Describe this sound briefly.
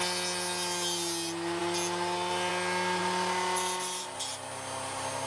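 Ferrex mini bench grinder's 120-watt motor running steadily while a bradawl tip is pressed to the spinning grinding wheel, giving gritty grinding in several bursts as the edge is put on.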